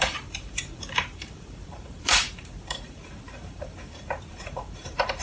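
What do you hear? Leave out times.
Hands fitting screws into a PowerBook 180's plastic display assembly: scattered small clicks and taps.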